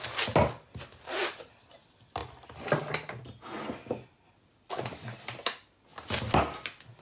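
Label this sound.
cling film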